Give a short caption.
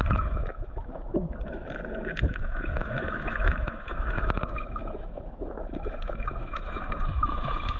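Underwater noise picked up by a submerged camera: a steady rushing wash of water with some gurgling, and a faint steady high tone running through it.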